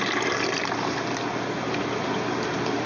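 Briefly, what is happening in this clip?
Water poured from a plastic fish bag into a clear plastic container, splashing and trickling in bursts, over a steady background hum and rush.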